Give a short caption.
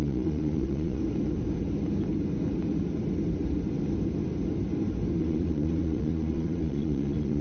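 Cabin noise of a Boeing 737 rolling out on the runway just after touchdown.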